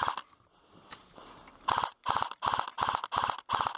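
AK-style airsoft electric rifle firing short bursts: one just after the start, then, after a pause of about a second and a half, a run of eight bursts at about three a second.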